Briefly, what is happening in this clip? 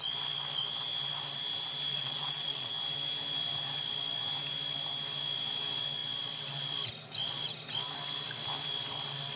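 Stick (immersion) blender mixing cold-process soap oils and lye solution toward trace. It runs in spells.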